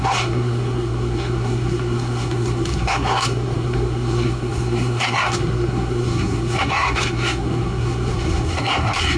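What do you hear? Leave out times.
Kitchen knife slicing rounds off a sausage ring on a thin plastic cutting sheet.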